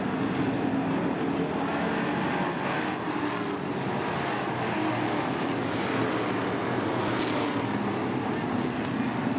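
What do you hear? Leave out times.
A full field of Sportsman stock cars racing together on a short oval, their engines running at high revs in a loud, steady drone whose pitch swells and dips as the pack sweeps around the track.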